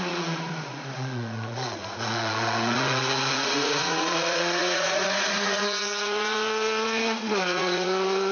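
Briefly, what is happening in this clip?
A first-generation Renault Clio slalom car's engine revving hard. Its pitch climbs and falls again and again as it accelerates between the cones and lifts off for the turns.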